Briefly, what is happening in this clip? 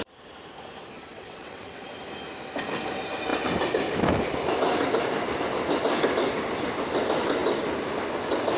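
Subway trains on an elevated steel line.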